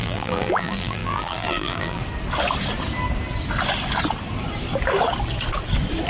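Legs wading through shallow muddy water, sloshing and splashing with each irregular step, about one every second or so.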